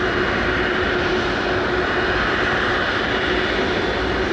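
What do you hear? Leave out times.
Airbus A330 Voyager's Rolls-Royce Trent 700 turbofan running at low power: a steady hum under a high jet whistle.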